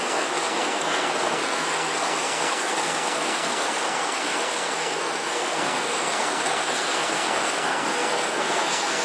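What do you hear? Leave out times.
Heavy tropical rainstorm with strong wind: a loud, steady roar of downpour and gusts.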